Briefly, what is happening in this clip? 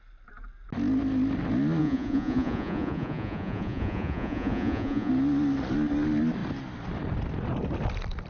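Dirt bike engine revving hard at speed, its pitch rising and falling with the throttle.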